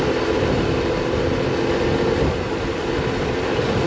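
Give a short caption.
Triumph Explorer 1200's three-cylinder engine running steadily on the move, its pitch drifting gently up and down, under a heavy wash of wind and road noise.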